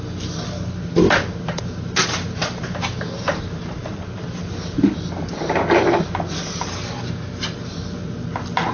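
Scattered clicks and knocks from handling a Bissell Big Green carpet cleaner's power cord and plastic body. The sharpest knock comes about a second in, and a short scuff follows a little past the middle.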